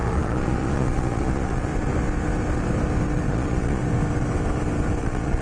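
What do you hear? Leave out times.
Ducati Monster 821's Testastretta L-twin engine running steadily at riding speed.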